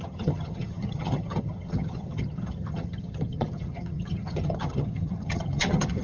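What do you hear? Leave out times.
Small boat's outboard motor running steadily with a low hum. Water slaps against the hull in short sharp knocks throughout.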